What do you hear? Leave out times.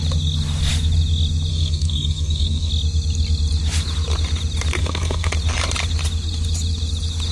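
Camp cookware and a spoon being handled at a table.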